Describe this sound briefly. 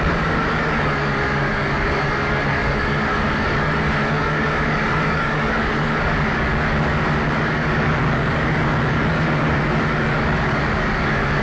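JJRC H12C quadcopter's four motors and propellers whirring steadily, close and loud as heard by its own onboard camera microphone, over a rushing hiss.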